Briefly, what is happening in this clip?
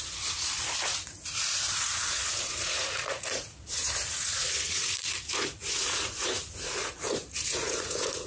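Hands squishing, stretching and folding glossy slime packed with small foam beads: an uneven stream of small crackling and sticky pulling noises, mostly high-pitched, with many brief pauses.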